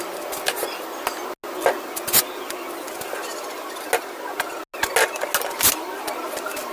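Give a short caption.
Scattered light taps and clicks, about ten in all, over faint room noise, as white acrylic paint is flicked and drizzled onto a canvas.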